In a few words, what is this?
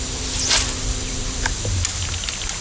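trolling motor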